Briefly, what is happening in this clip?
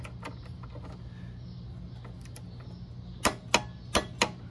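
Small ratchet wrench clicking on a front brake caliper bolt of a Honda GL1500 Gold Wing: light scattered clicks.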